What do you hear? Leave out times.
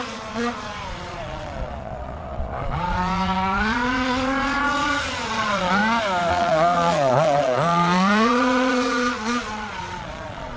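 Taylor RC 35cc two-stroke gasoline engine of a 1/5-scale MCD XS5 Max RC car revving up and down over and over as the car accelerates and slows.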